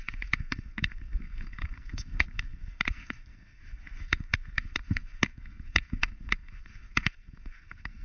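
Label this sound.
leash clip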